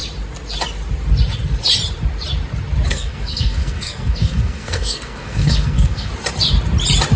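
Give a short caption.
Backyard chickens foraging among garden plants, with soft clucks and short high chirps repeating all through over a low rumble.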